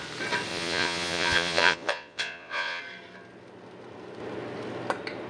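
Bacon and diced onion sizzling in a cast iron skillet as the bacon fat renders, with a metal spatula stirring and scraping them. The sizzle cuts off sharply about two seconds in and goes on much fainter and duller after.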